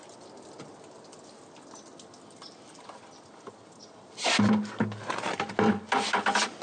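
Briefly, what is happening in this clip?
Runny cement slurry poured from a plastic bucket into a plastic tote.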